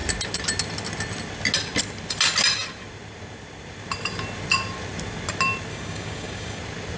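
Chopsticks and a spoon clinking and tapping against ceramic bowls and a clay hotpot. A quick run of clicks fills the first three seconds, followed by a few single ringing clinks.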